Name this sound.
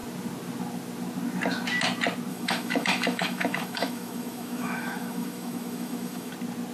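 computer keyboard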